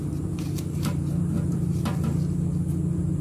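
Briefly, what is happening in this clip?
A steady low hum, with a few faint ticks and crackles as self-adhesive heat-resistant gasket tape is peeled from its backing paper and pressed onto a steel rim.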